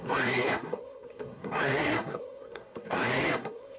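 Electric sewing machine running in three short bursts, each speeding up and slowing down, as it stitches a zipper tape in place with a zipper foot. A faint steady hum sounds between the bursts.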